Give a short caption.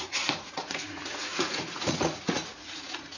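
Cardboard box and packing tape being handled and pulled open by hand.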